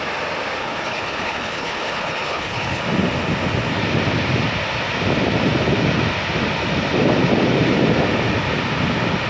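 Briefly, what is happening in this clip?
Swallow Falls, a broad waterfall cascading in many streams over rock, rushing steadily.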